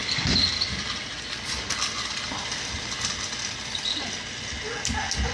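Battery-powered Thomas TrackMaster toy train motor whirring, its small gears clicking, with a knock of plastic toys about half a second in.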